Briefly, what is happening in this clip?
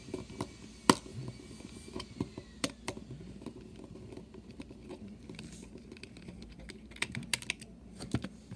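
Small precision screwdriver clicking and scraping in the screws of a plastic toy train tender chassis, with irregular sharp clicks as the screwdriver and parts are handled, over a faint low hum.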